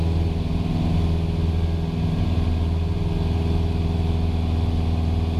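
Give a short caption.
Cessna 172's piston engine and propeller droning steadily in flight, heard from inside the cockpit.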